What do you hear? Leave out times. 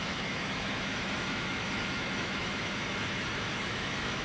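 Loud, steady hum of a container ship's engine room: running diesel engines and auxiliary machinery blending into one constant din, with a few faint whining tones over it.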